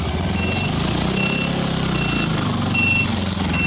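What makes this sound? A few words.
reversing alarm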